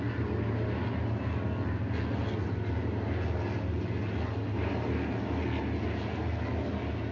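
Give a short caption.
Loud, steady engine drone from offshore racing powerboats and a low-flying helicopter over the race course.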